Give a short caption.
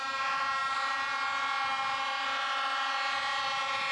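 A Bardotka diesel locomotive's horn holds one long, loud, steady note.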